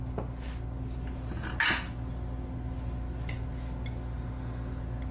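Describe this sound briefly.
Small clicks and clatter of hand tools being handled at a workbench while a soldering iron is taken up.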